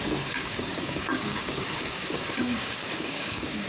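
Sliced onions and green chillies sizzling in hot oil in a metal pressure cooker, stirred with a wooden spoon. The steady sizzle is broken by a few short scrapes and knocks of the spoon against the pot.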